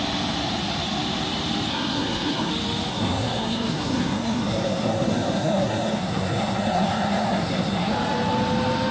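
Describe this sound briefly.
Eurocopter Dauphin rescue helicopter's turbine engines starting up: a steady whine that climbs slowly in pitch and grows louder as the engines spool up and the main rotor comes up to speed.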